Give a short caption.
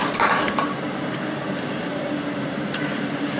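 Metal serving spoon scraping through rice and clinking against a metal pot and a china platter while biryani is dished out. A few scattered sharp clinks.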